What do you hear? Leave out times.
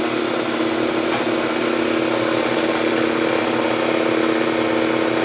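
KitchenAid stand mixers running steadily as they mix pink bagel dough in steel bowls.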